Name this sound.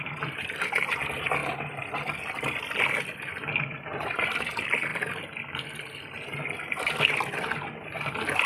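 water filling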